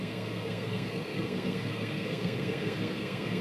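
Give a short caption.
Steady low hum and rumble with a faint hiss above it: the background noise of the recording.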